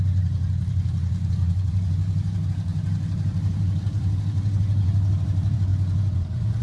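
Large monster truck engine running at a steady low idle, with a brief dip and a slight rise in pitch near the end.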